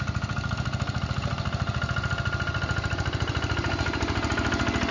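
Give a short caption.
Quick two-wheel hand tractor's single-cylinder diesel engine chugging steadily under load as it pulls a plough through a wet rice field.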